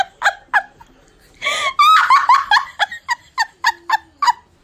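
A person laughing in short, rhythmic bursts: a few laughs in the first second, then a longer run of laughter from about one and a half seconds in until near the end.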